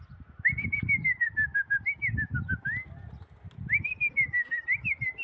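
A person whistling to a flock of flying pigeons to call them in: a high, warbling, trilled whistle in two phrases, the first about half a second in and the second after a short pause.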